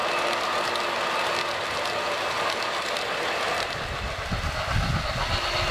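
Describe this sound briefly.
O-scale three-rail model passenger train running along the track, the steady rolling of its metal wheels on the rails.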